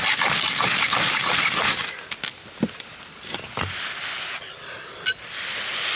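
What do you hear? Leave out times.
A quick run of sharp clicks and scrapes from things being handled among the stones and sticks of a fire ring.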